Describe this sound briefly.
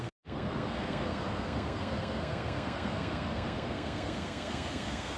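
White water of a rocky hill stream and waterfall rushing over boulders: a loud, steady rush.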